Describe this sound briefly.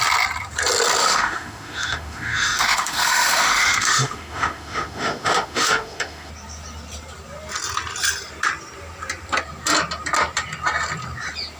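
Plastic toy construction vehicles and a homemade toy tractor being handled, with scattered clicks and knocks.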